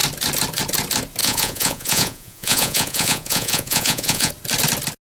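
Typewriter keys typing in a quick run of clacking keystrokes. The typing breaks off briefly about halfway through and resumes with one louder strike, then cuts off about a second before the end.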